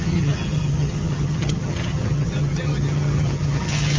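Steady rumble of a moving vehicle, with road and wind noise, heard from inside the vehicle.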